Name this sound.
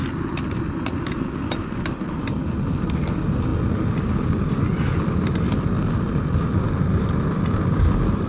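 gas burner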